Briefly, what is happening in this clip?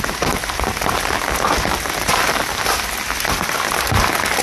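Steady rain falling in a leafy forest.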